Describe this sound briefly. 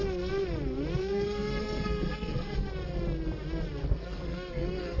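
Electric motor and air propeller of a scratch-built RC airboat running on a 4S battery, heard from on board.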